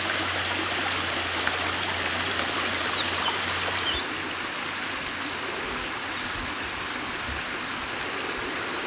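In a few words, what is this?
stream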